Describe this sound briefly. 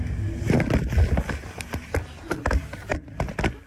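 Irregular knocks and thumps of a body and phone bumping along inside a plastic tube slide.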